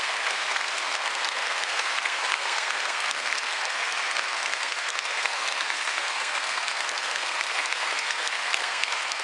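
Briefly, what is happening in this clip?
Audience applauding, a dense and even clapping that holds steady without rising or fading.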